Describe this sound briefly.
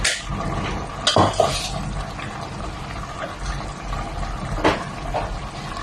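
A spoon clinking against a steel bowl and the metal pressure cooker pot as chopped pechay is added: about six sharp clinks.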